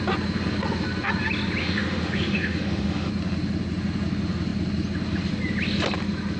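A few short bird chirps over a steady low hum, with scattered light clicks and one sharp knock about five and a half seconds in.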